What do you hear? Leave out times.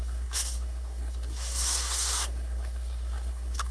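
Close-miked mouth sounds of eating Chapagetti black-bean instant noodles: scattered wet smacks and chewing clicks.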